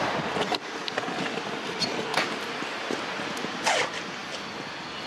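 Stunt scooter wheels rolling over paving slabs, a rough steady rumble with a few sharp clacks, the loudest about three and a half seconds in. A thin high whine starts near the end.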